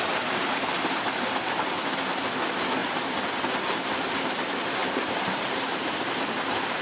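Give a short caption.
Steady, even rushing noise, like running water, holding at the same level throughout.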